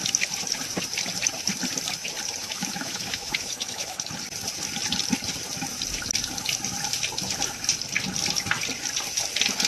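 Kitchen tap running as fresh oyster mushrooms are rinsed under it by hand, water splashing off them into the sink. The flow stops just before the end.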